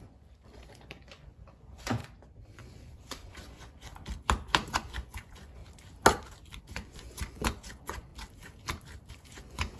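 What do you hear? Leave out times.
Hand-mixing chopped green onion with mayonnaise and soy sauce in a stainless steel bowl.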